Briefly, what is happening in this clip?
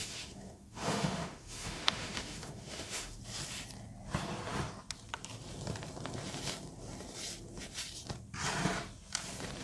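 Baking soda powder squeezed and crumbled between bare fingers: soft, irregular crunching in bursts, with a few sharp snaps.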